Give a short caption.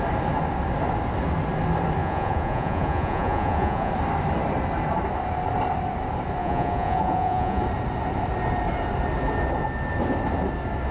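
Inside a 1200-series electric train running on, with steady rumble and a motor whine that slowly falls in pitch as the train loses speed. A few rail-joint clacks come through now and then.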